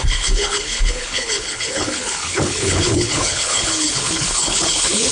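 Milk being poured into a hot bacon-grease-and-flour roux in a frying pan, hissing as it hits the pan, then a whisk scraping and rubbing around the pan to mix it. The hiss builds toward the end.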